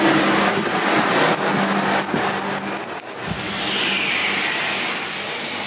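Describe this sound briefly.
Workshop dust extractor fan running with a steady rushing noise.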